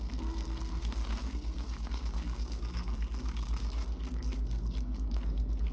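Hot water pouring from a stainless steel pot into a cup of instant noodles, a steady splashing pour that stops near the end.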